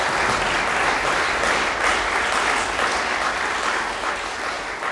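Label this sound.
applause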